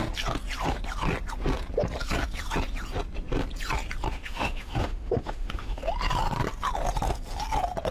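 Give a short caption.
Frozen milk ice being chewed.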